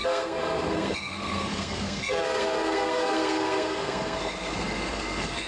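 Passenger train horn sounding two blasts, a short one and then a longer one starting about two seconds in, over the rumble of the train passing close by.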